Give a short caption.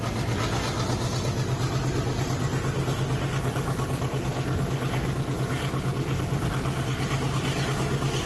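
ALCo WDG3A diesel locomotive's 16-cylinder 251 engine chugging hard under load.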